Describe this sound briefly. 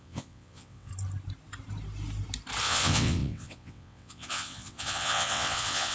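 Toy double-sided stunt RC car's small geared electric motors whirring in repeated bursts as it drives, spins and flips on asphalt.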